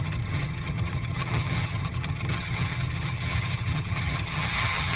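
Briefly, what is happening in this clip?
Wind rushing past a helmet-mounted camera in skydiving freefall, a loud steady rumble.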